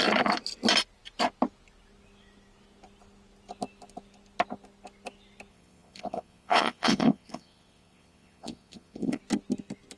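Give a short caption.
Short scraping and rubbing sounds, a few scattered bursts, as a wooden grip cheek is handled and marked out with a marker against a bayonet's metal hilt.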